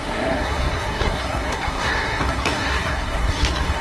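Outdoor tennis court ambience: distant voices over a low steady rumble, with a few sharp tennis-ball hits off racket strings, the loudest about two and a half seconds in.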